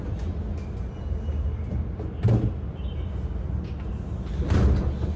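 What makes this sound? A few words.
knock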